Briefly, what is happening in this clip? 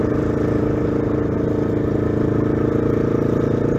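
Motorcycle engine running steadily at cruising speed.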